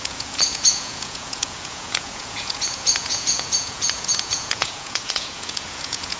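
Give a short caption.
Scattered pops and crackles from a small wood fire.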